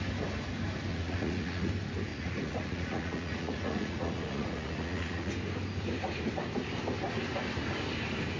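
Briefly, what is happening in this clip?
Amtrak Superliner bi-level passenger cars rolling past close by: a steady rumble of steel wheels on rail with rapid clicking over the rail joints.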